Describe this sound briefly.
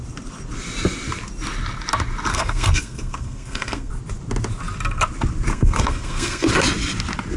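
Close handling noises of hands working on a snowmobile engine's spark plug and plug cap: scattered small clicks, scrapes and rustles, with breathing near the microphone.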